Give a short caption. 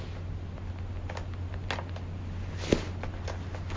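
A few faint, short clicks and a brief soft rustle over a steady low hum.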